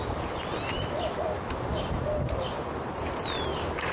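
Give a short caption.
Small birds chirping faintly here and there over low outdoor background noise.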